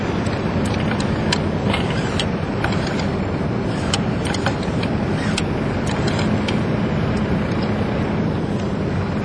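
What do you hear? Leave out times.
Steady outdoor background rumble with scattered metallic clicks and clinks from rescue rope hardware being handled.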